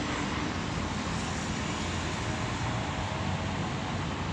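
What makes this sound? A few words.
diesel locomotive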